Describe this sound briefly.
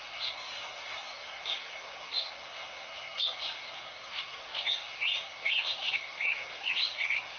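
Birds chirping in a busy chorus.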